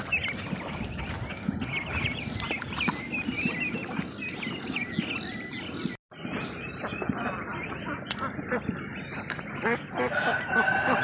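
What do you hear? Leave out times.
A brood of ducklings peeping, many short high cheeps in quick succession.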